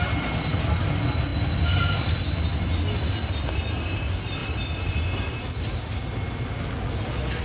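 Passenger train coaches rolling slowly past on the track: a steady low rumble with thin, high-pitched wheel squeal coming and going, easing slightly near the end.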